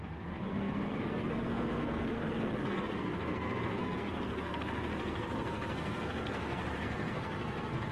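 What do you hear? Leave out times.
Natural-gas automated side-loader garbage truck idling with a steady low hum while its lifting arm dumps wheeled trash carts, with several loud knocks and clatters.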